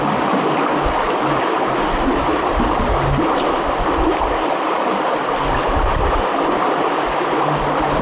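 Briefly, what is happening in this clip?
Creek water running over a rocky gravel bed: a steady rush of flowing water, with a few brief low rumbles.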